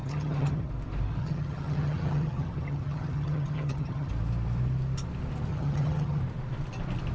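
Straight truck's engine heard from inside the cab as the truck pulls away from a stop and accelerates. The low engine drone swells twice and eases off in between.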